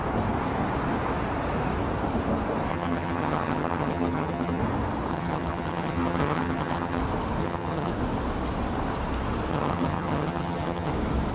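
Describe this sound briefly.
Steady rumble of traffic and engines.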